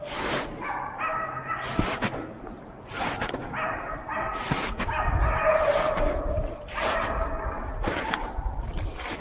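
Young West Siberian laikas barking on and on at a moose they have found and are holding at bay. Footsteps crunch through wet spring snow about once a second.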